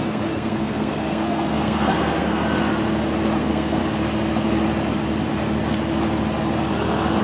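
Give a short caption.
Low engine hum over a steady wash of outdoor noise as a large motor yacht manoeuvres slowly in harbour.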